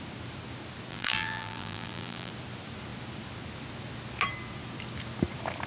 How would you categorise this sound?
Sound effects > Other mechanisms, engines, machines